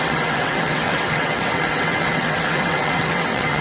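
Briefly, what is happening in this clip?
Electric stand mixer running steadily.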